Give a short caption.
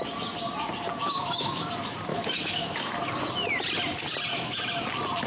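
Small birds chirping in short, scattered calls over outdoor ambience, with a faint steady tone underneath.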